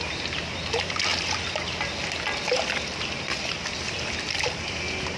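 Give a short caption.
Cut potato sticks frying in hot palm oil: a steady sizzle with scattered crackles.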